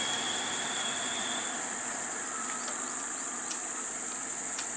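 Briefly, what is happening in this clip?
Steady high-pitched drone of insects in roadside forest, with faint vehicle engine sound underneath.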